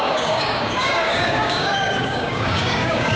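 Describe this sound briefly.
A basketball bouncing on a hardwood gym floor during play, with players' and spectators' voices echoing in the large hall.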